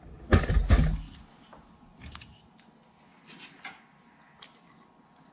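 Handling noise: a cluster of dull knocks and rattles in the first second or so, then a few light scattered clicks as small parts are handled.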